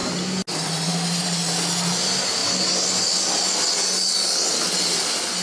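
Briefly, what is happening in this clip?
Model railway locomotives' small electric motors whirring steadily as trains run around the layout, with a steady hum and a strong hiss. The sound drops out for an instant a few times.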